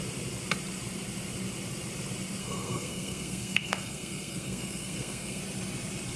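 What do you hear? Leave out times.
KitchenAid KDTE104ESS2 dishwasher filling with water in the fill stage of a rinse cycle: a steady hiss of incoming water with a low hum, broken by a few short sharp ticks.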